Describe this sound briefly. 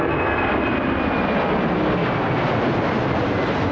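Boeing 767-300 airliner's twin turbofan engines at takeoff thrust.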